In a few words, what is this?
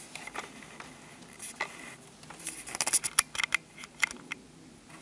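clicks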